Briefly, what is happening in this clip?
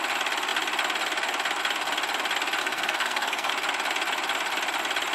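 Belarus 892 tractor's diesel engine running steadily at an unchanging speed, without revving.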